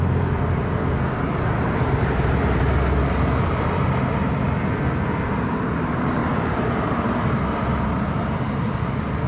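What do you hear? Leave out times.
Street traffic of motor scooters and cars passing close by, a steady mix of engines running and road noise.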